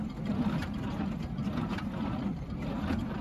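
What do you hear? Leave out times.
International Harvester 440 small square hay baler running under power, its plunger and drive clacking in a regular rhythm over the steady drone of the tractor engine driving it.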